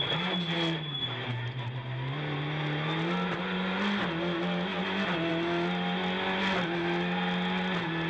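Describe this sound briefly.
Renault Clio 3 rally car's 2.0-litre four-cylinder engine, heard from inside the cabin, running hard under full throttle. Its pitch climbs repeatedly and drops sharply at each gear change or lift for a corner.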